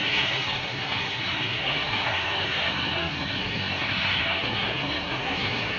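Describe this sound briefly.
Boeing 737-800's CFM56-7B jet engines on a landing approach.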